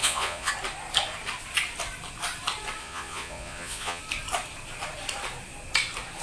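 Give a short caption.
Close-miked eating sounds: a person chewing.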